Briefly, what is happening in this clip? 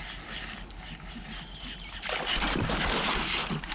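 Baitcasting reel.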